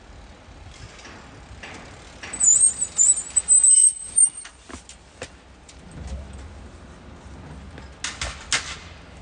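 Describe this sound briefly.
Road traffic passing on a street.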